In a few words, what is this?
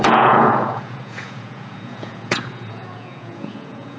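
knock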